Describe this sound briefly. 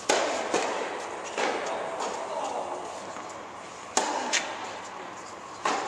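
Tennis ball being hit by a racket and bouncing on an indoor court: about eight sharp knocks at irregular intervals, each echoing round the hall.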